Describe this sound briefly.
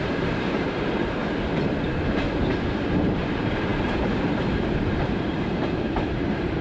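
DC electric suburban train running at speed, heard from inside the carriage: a steady rumble of wheels on rail with occasional clicks over rail joints.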